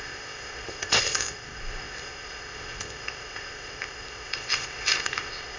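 Two clusters of sharp clicks and snaps, the louder one about half a second in and another near four and a half seconds in, with a few faint ticks between them.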